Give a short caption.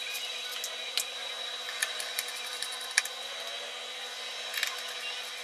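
Small screwdriver driving screws into a graphics card's backplate: irregular light clicks and ticks over a steady hiss.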